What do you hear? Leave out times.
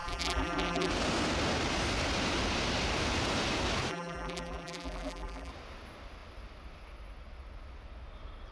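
Shinkansen high-speed train passing through a station at up to 300 km/h without stopping.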